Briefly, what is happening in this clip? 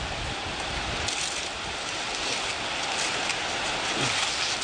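Hands digging and scraping in dry leaf litter and soil around a buried piece of aircraft wreckage: steady rustling with many small crackles and clicks.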